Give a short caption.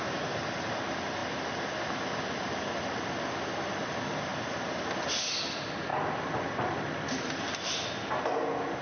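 Leblond heavy-duty engine lathe running with its spindle turning slowly at 8.5 RPM, a steady mechanical whir from its motor and headstock gearing.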